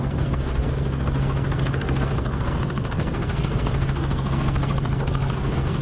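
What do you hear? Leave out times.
Robinson R44 helicopter's two-blade main rotor and piston engine at takeoff power as it lifts off and climbs away: a loud, steady low drone with rotor noise over it.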